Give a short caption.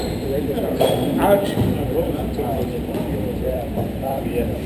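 Squash rally.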